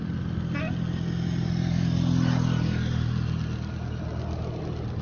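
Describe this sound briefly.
Car engine running at a steady idle, heard from inside the car.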